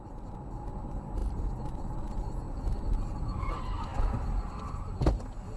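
Steady low road and engine rumble of a car driving, heard from inside through a dash cam, with one sharp thump about five seconds in.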